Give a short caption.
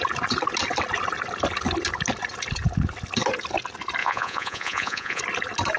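Pot of chicken stew in tomato sauce simmering on a stove: liquid bubbling with a steady patter of small pops and clicks. A few louder knocks stand out.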